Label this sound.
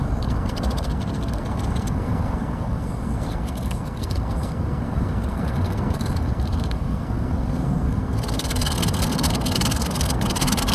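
pen on paper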